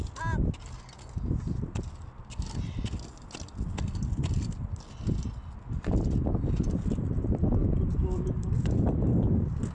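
A child's kick scooter rolling over a wet tarmac path, with footsteps alongside and a low rumbling noise that grows heavier about six seconds in.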